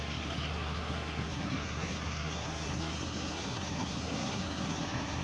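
Jasse 998 combine harvester running steadily while harvesting paddy: a low, even engine drone with a dense rushing noise from the working machinery over it.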